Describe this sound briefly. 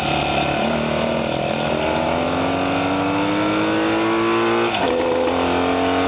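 Vintage racing motorcycle engine heard from on board, pulling through the gears.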